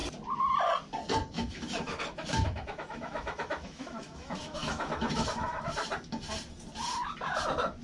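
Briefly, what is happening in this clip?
A flock of chickens clucking.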